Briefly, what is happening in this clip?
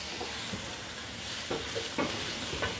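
Squid pieces sizzling with garlic and ginger in a nonstick wok as they are fried until their liquid cooks off.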